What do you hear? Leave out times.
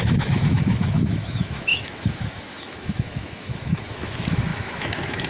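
A flock of young racing pigeons taking off together from a release trailer.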